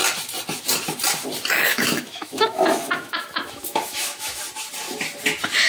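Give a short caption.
Dishes and steel utensils clattering and knocking at a kitchen sink and dish rack, with short bursts of a woman's laughter.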